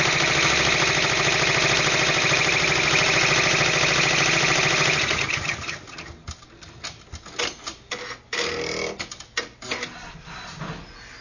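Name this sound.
embroidery machine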